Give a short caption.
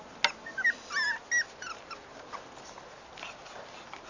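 Cocker spaniel puppies squeaking and whimpering.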